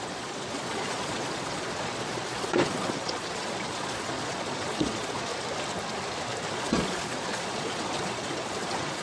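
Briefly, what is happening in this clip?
Axe splitting firewood logs on a chopping block.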